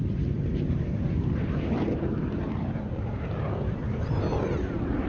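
Loud, steady aircraft engine noise, with a faint falling tone near the end.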